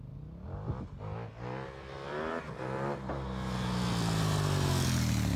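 Quad powered by a KTM 1290 Super Duke V-twin accelerating hard up through the gears. The engine note rises and breaks off at each quick upshift, several times in a row. It then grows louder as the quad nears, and its pitch falls away near the end.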